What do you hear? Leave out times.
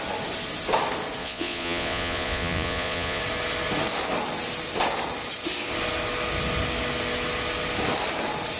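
Plastic sheet thermoforming machine running steadily while forming polypropylene fast food tray lids.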